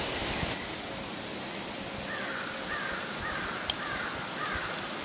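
A bird calling five times in a quick series, each call short and falling in pitch, starting about halfway through, over quiet woodland hiss with a few faint clicks.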